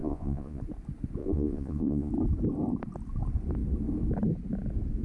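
Muffled, irregular sloshing and gurgling of shallow sea water around the camera as it moves through the water, with a few faint clicks and knocks.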